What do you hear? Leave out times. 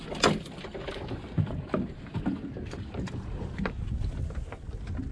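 Wind rumbling on the microphone over a boat at sea, with scattered sharp clicks and knocks as a freshly caught black sea bass is unhooked on the deck.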